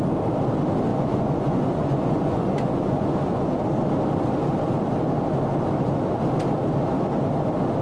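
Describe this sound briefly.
Steady cabin noise inside a Boeing 777-300ER in flight: the even, low rush of airflow over the fuselage and the GE90 engines, unchanging throughout.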